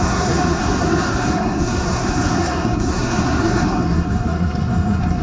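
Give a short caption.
Hitachi HBU-20 diesel-electric locomotive under way.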